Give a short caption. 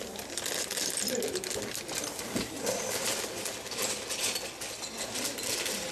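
Rummaging through small hard plastic pieces.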